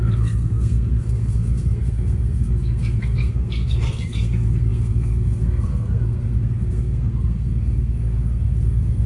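Steady low rumble, with scattered faint bird chirps and a cluster of them about three to four seconds in.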